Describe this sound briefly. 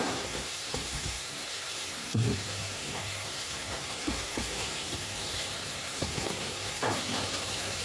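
Steady sizzle of meat-filled tortillas frying in a pan, with a few short knocks from handling on the worktop.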